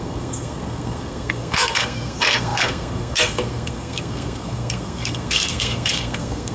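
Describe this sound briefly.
Metal boomerang shackle plates being pivoted by hand on the frame hanger and spring-eye bolt: scattered light clicks.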